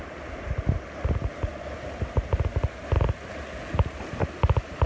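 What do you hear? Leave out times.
Shallow river rushing over stones, a steady watery hiss.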